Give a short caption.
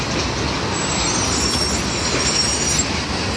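Norfolk Southern freight train's tank cars rolling past: a steady rumble of steel wheels on the rails.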